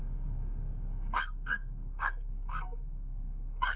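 A dog crying out in about five short, sharp, high yips and whines, starting a little over a second in, impatient for its Puppuccino. A steady low rumble of the idling car runs underneath.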